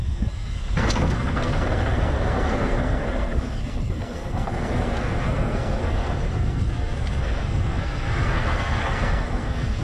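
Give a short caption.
Wind buffeting the microphone on a fast mountain bike descent, over the hiss and crunch of knobby tyres rolling on dry dirt and loose gravel. A few sharp knocks from the bike are heard over the bumps.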